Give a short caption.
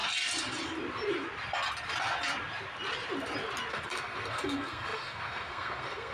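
Domestic pigeons cooing over and over in short low calls.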